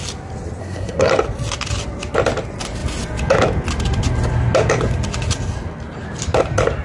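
Kitchen knife cutting a red onion held in the hand over a plastic bowl, with cut pieces dropping in: about seven short, sharp knocks at uneven intervals.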